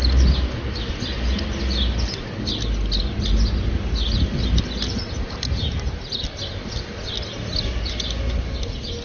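A small bird chirping over and over, short falling chirps about two or three a second, over wind rumbling on the microphone. A few sharp clicks come from hand-tool work on a plastic water pipe.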